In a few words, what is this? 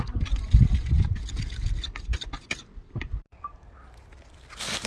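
whetstone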